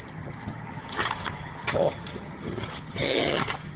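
Handling noise: a few light clicks, then a short, loud crinkle of plastic bubble wrap a little after three seconds in.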